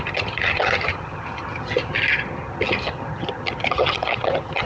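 Hands rummaging among packaged items in a small cardboard box: scattered light clicks, taps and crinkles of packaging and cardboard.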